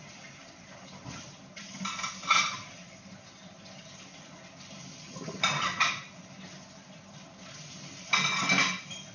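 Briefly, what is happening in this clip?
Dishes and cutlery clattering in a stainless steel sink as they are hand-washed under a running tap.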